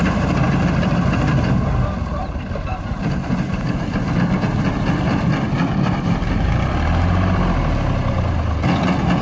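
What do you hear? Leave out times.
Tractor diesel engine running steadily under load while its front-mounted reaper cuts standing wheat.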